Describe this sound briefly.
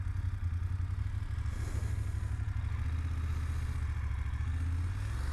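BMW F750GS parallel-twin engine, just started, running at low revs with the note wavering as the bike pulls away from the pump.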